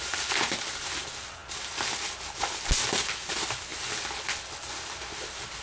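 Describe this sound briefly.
Wrapping on a small package crinkling and crackling as it is unwrapped by hand, with sharp snaps now and then.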